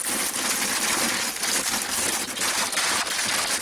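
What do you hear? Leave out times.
Plastic sack of garden soil rustling and crinkling as it is cut open, tipped upside down and emptied into a planting hole, with the soil spilling out.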